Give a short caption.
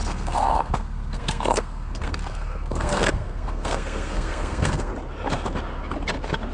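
Snowshoe footsteps crunching through crusted, rotten snow and a loaded plastic sled scraping along, its gear rattling. Wind buffets the microphone with a steady low rumble.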